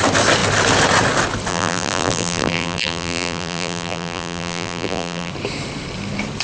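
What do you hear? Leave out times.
Nacho Cheese Doritos tortilla chips crunched and chewed close to the microphone. Scattered sharp crunches come first.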